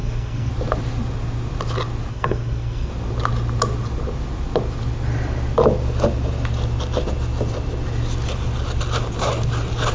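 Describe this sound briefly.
Hands handling the pressure washer's plastic inlet water filter housing, unscrewing it to check the screen for blockage: scattered scraping, rubbing and clicking.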